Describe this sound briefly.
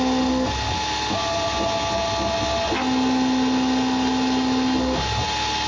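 Converted X2 mini mill running a CNC center-drilling program.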